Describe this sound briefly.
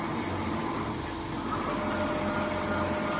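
CNC flatbed cutting plotter running: a steady motor hum with whining tones that come and go as the tool head travels over the panel.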